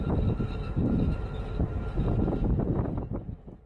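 Wind on deck buffeting the microphone in uneven gusts, a low rumble that swells and eases, fading out near the end.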